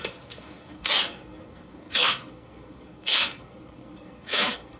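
Grey tabby kitten sneezing over and over: five short, sharp sneezes a little over a second apart.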